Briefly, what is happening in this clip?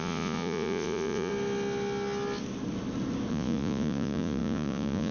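Woodmaster 725 planer with a helical cutterhead running with a steady motor hum and whine.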